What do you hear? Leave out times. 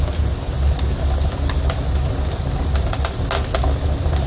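Wood fire burning in a stove's firebox, crackling with irregular sharp pops over a low steady rumble.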